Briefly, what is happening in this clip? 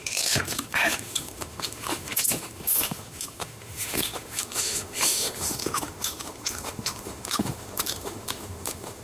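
Close-miked mouth sounds of a man chewing and licking curry gravy off his fingers, with many sharp wet smacks and clicks.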